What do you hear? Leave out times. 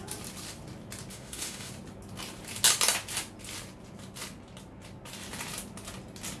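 Thin plastic bags crinkling and rustling as they are handled: a black garbage-bag drop cloth and a small clear bag holding a paintbrush. The crackles come irregularly.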